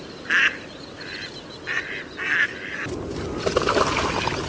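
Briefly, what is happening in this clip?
Waterfowl calling.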